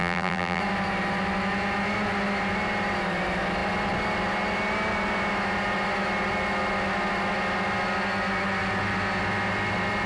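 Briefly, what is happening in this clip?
Motor and propeller of a model aircraft, heard close up through its onboard camera: a loud, steady drone with a low hum and many overtones that waver slightly in pitch.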